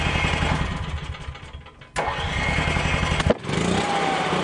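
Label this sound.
generator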